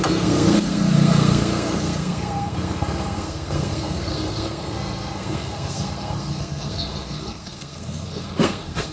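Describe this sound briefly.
Plastic case of a Sony D-EJ360 portable CD player clicking and knocking as it is handled and turned over.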